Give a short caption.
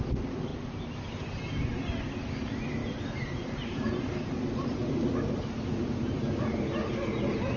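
Birds chirping and calling on and off over a low steady hum.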